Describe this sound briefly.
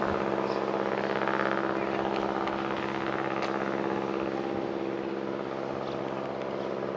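Steady, unchanging drone of an engine running at a constant pitch.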